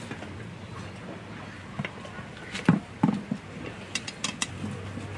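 A covered aluminium cooking pot set down onto a metal grate over a wood fire, clunking a couple of times, then a quick run of about five light, sharp clicks.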